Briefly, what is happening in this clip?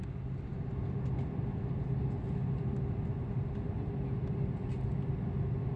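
Airbus A330 airliner cabin during taxi: the steady low rumble and hum of the engines at taxi power.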